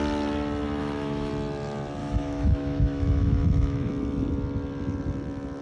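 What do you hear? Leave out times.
Saito 125a four-stroke glow engine on a radio-controlled Christen Eagle II biplane, turning a 16x6 propeller as it flies overhead.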